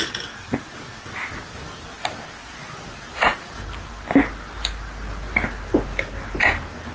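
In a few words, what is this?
toy bottle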